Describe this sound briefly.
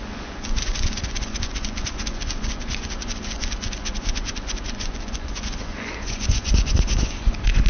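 ASMR hand sounds close to a sensitive microphone: fingers moving and rubbing with a dense run of quick crackly clicks.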